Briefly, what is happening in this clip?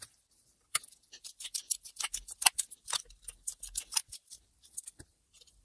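Scattered small metallic clicks, taps and clinks in short clusters from pliers and steel parts as new Valvetronic intermediate-lever torsion springs are compressed and fitted.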